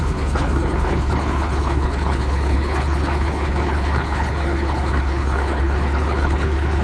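Robinson R44 Raven helicopter's six-cylinder Lycoming piston engine and rotor running, a steady low drone heard from inside the cabin.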